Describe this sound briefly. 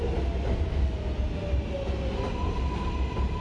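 Kawasaki R188 subway train arriving: a low rumble with clickety-clack grows louder as it approaches.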